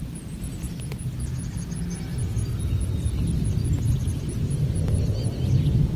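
Distant low rumble of an Airbus A350-900's Rolls-Royce Trent XWB jet engines on landing approach, growing steadily louder as the airliner comes nearer. Birds chirp over it, and an insect keeps up a high ticking about six times a second.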